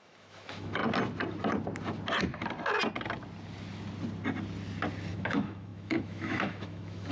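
A wooden garden gate being unlatched and opened: a quick run of sharp metal clicks and rattles from its bolt and latch, then a few single knocks a couple of seconds later.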